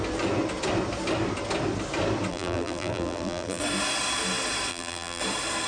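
Steam locomotive cab sounds from a 1925 Baldwin engine on the move: rhythmic chuffing, about three beats a second. A bit over three seconds in, a steady high-pitched hissing whine starts suddenly and holds.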